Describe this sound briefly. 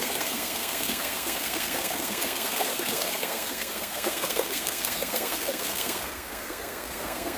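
Rain-swollen mountain stream rushing and trickling over rocks, a steady wash of water noise.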